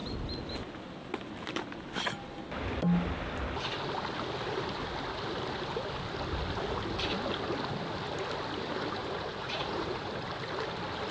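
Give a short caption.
Footsteps on dry leaves and twigs.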